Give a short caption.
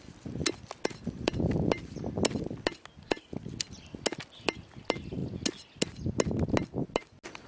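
Large knife chopping lemongrass stalks on a chopping block.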